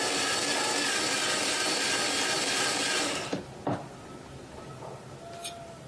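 Cordless drill with a thin bit running as it bores a small hole through a steel plate, then stopping about three and a half seconds in. A sharp click follows just after, then a few faint clicks.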